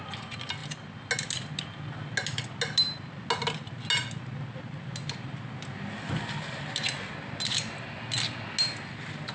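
Metal kitchen tongs clicking and clinking against a ceramic plate and clam shells while spaghetti with clams is arranged: about a dozen short, sharp clicks at irregular intervals.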